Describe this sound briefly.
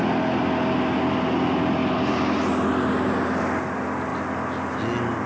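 Tractor-driven canola thresher running at a steady speed: a constant machine drone from the engine and the spinning drum, pulleys and belts.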